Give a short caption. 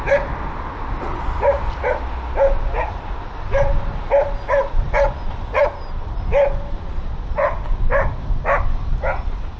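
A small dog yapping in short, high barks.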